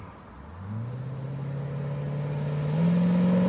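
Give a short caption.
Classic C3 Corvette's V8 engine running: after a short gap the engine note falls.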